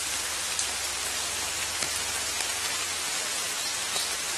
Soundscapes > Nature
pluie sous arbres Villy
Moderate rain recorded with microphones sheltered under the leaves of a tree. Drops of rain hitting the leaves around. Birds in the background.
birds, crachin, dripping, drizzle, drops, field-recording, gutter, pluie, rain, trees, water